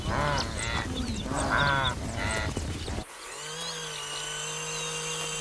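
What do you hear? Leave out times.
A wildebeest herd is on the run: a dense rumble of hooves with repeated calls from the animals and their calves.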